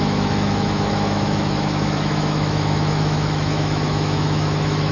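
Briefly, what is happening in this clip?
Touchless automatic car wash running: a steady machine hum under the hiss of high-pressure water spraying over a car.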